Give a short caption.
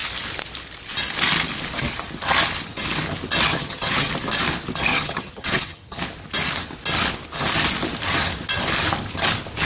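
Chopped napa cabbage being salted and tossed by hand in a stainless steel bowl: irregular crisp crackling and rustling of the leaves, in bouts.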